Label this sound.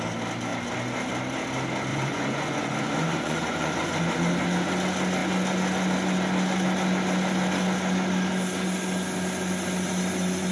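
diesel mower engine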